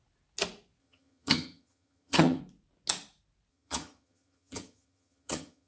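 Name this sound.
slime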